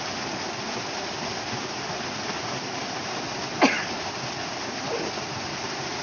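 A steady rushing noise, like running water, with one short, sharp call about three and a half seconds in that sweeps quickly down in pitch.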